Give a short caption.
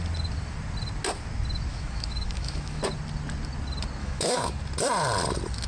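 Cordless impact wrench on a bolt of the tractor's plow mount.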